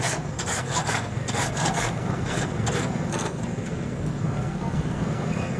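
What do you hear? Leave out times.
Steel hand file rasping back and forth over a duplicate metal key, dressing its freshly cut edges.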